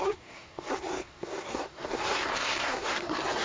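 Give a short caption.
Pencil scratching on paper in quick sketching strokes.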